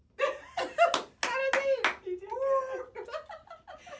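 Women laughing and exclaiming, with a few sharp hand claps or smacks between about one and two seconds in.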